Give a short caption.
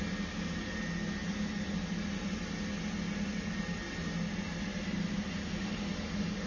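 Vehicle engine idling: a steady low hum.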